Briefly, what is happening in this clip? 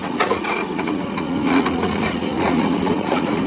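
JCB 3CX backhoe loader working its backhoe: the diesel engine runs with a steady drone that wavers a little in pitch, while the bucket digging into the soil and the boom linkage give repeated clanks and knocks.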